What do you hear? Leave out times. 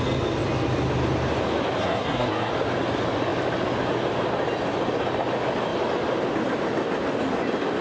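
Freight train passing close by.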